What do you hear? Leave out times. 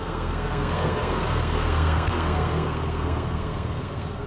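A sliding glass window knocks.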